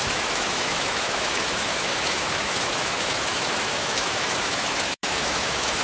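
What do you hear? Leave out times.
Steady rainfall: a dense, even hiss of many drops.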